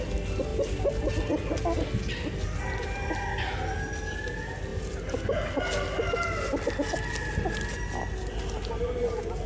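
Ayam Cemani chickens clucking in quick bursts, with a rooster crowing in the middle.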